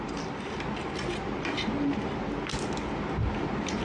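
Small scattered clicks and scrapes as pieces of sugar honeycomb (dalgona) candy are picked and snapped apart by fingers on plates, over a steady background hiss. A soft thump comes about three seconds in.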